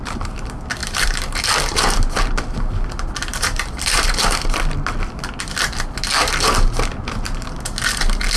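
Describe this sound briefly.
Foil trading-card pack wrappers being torn open and crinkled by hand, in irregular short bursts of tearing and rustling.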